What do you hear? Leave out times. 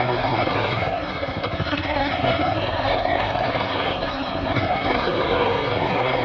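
Yamaha Factor 150's single-cylinder engine running as the motorcycle pulls away from a stop and rides slowly along a town street.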